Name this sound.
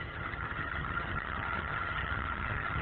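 wind noise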